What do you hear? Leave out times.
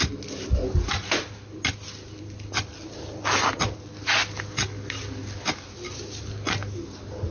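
Garden hoe chopping and scraping stony soil: a run of irregular sharp clinks and scrapes as the metal blade hits earth and stones.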